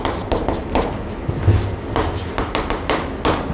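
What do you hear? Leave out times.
Chalk writing on a chalkboard: quick runs of sharp taps and short scrapes as each stroke is laid down, broken by brief pauses between words.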